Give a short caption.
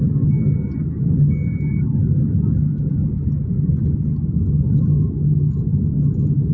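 Car cabin noise while driving at road speed: a steady low rumble of tyres and engine.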